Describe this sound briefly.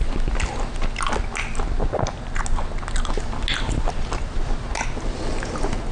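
Close-miked chewing and biting of a dacquoise topped with an Oreo cookie: a steady run of small, irregular crunches and crackles from the crisp meringue and cookie, with wet mouth sounds.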